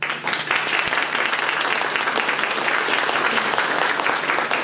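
Audience applauding after a talk, a dense steady clapping that starts a moment in.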